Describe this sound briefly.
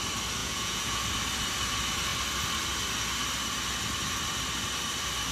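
Large band sawmill running steadily as its blade saws lengthwise through a log, a constant high-pitched whine over a hiss.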